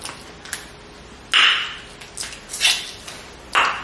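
Snow crab leg shells cracking and snapping as they are broken apart by hand. About five or six sharp cracks are spread through it, the loudest about one and a half seconds in and another near the end.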